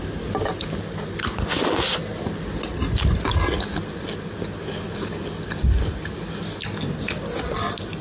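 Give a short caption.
Close-up eating sounds of spicy soupy Maggi instant noodles: chewing and biting, with two longer slurps. Metal fork and spoon clink and scrape against the ceramic bowl in short sharp clicks.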